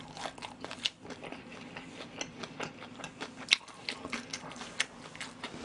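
Close-miked chewing of a mouthful of fried pork tangsuyuk in soy sauce, with scattered crunches of the batter and small wet mouth clicks.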